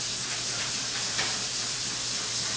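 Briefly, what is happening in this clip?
Red abrasive pad scrubbing Rubio Monocoat oil finish into a walnut slab: a steady scratchy rubbing.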